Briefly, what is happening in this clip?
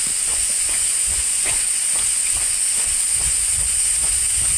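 Steady high-pitched drone of rainforest insects.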